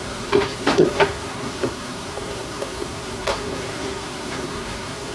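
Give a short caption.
A few light, irregular clicks and taps from work on a small circuit board held in a bench clamp during soldering.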